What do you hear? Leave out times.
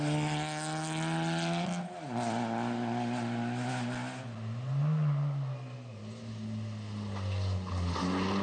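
Suzuki Swift rally car's engine revving hard through the gears through a series of bends, its pitch climbing and dropping sharply with each shift and lift.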